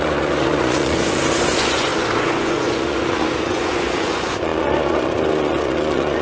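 Snowblower's small petrol engine running steadily, with a loud hiss over it.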